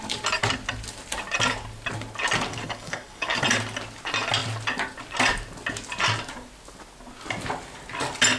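A log being rolled with a small cant hook over steel log-deck beams onto a sawmill bed: irregular metallic clanks and knocks of the hook and log against steel, about one a second, with the sharpest knock near the end.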